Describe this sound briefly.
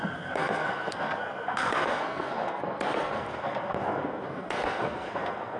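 Fireworks going off.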